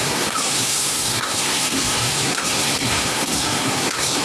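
Tendon in a thickened sauce sizzling in a wok while a metal ladle stirs it, clinking and scraping against the wok about once a second. The sauce has just been thickened with a little starch slurry.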